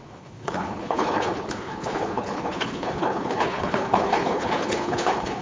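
Small two-wheeled hand trolley rolling over cobblestones, its wheels rattling and knocking irregularly, with footsteps on the cobbles. The sound starts suddenly about half a second in, after faint room tone.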